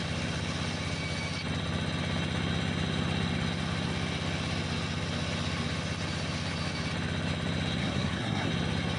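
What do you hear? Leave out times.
Sawmill band saw running steadily under a low motor hum, its blade cutting through wooden boards.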